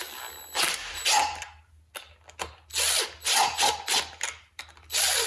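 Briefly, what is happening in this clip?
Cordless power driver spinning a socket on the nuts of a homemade three-jaw puller, in three short runs with brief pauses between. The puller is drawing a tight part out of an outboard's gear housing.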